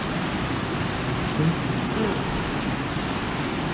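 A steady, even hiss with no speech, plus a brief faint low sound about one and a half seconds in.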